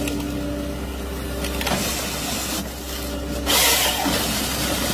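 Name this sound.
tree harvester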